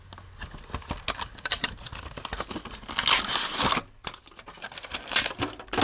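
A Funko Pop box being opened. First come small clicks and scrapes as a blade slits the tape on the cardboard box. Then the box and its clear plastic insert are slid apart and handled, with a rustle about three seconds in. The loudest plastic crinkle comes near the end, as the vinyl figure is pulled from the insert.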